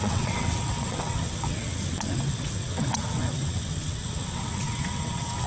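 Outdoor ambience with a steady high-pitched insect drone and a low rumble underneath, broken by three sharp clicks, two near the middle and one near the end.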